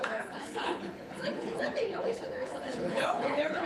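Several voices talking over one another at once, chatter with no clear words, in a large room.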